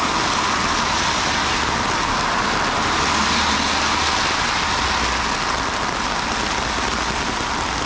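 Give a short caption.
Heavy rain pouring on a city street: a loud, steady hiss with a low rumble underneath.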